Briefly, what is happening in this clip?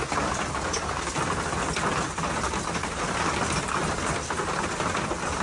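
Steady rain falling on surfaces, an even hiss of many close drops.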